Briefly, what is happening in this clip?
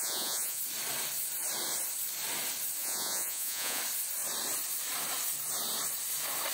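High-pressure washer jet hissing steadily against a truck's tarpaulin curtain side, blasting off mud.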